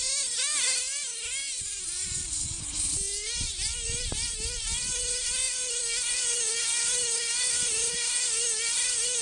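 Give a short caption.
Nitro RC buggy's small two-stroke glow engine buzzing at high revs, its pitch rising and falling as the throttle is worked on and off while it drives.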